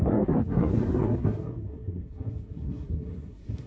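Wind buffeting the microphone, over the running of a red regional train passing on the track just below.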